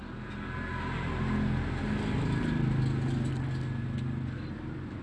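A motor vehicle's engine running past, a low hum that swells to its loudest about halfway through and then fades.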